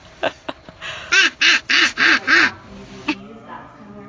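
A woman laughing: a quick run of five loud "ha" bursts, each rising and falling in pitch.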